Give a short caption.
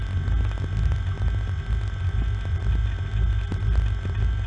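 Banger race car's engine idling while the car stands still, heard from inside the cabin, with a steady low pulsing and light rattles.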